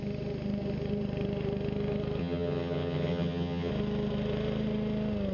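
A Rover OHV 910 196 cc single-cylinder lawnmower engine runs steadily at fixed throttle, getting louder as the mower comes near. About five seconds in, its pitch falls and it winds down as the engine is shut off.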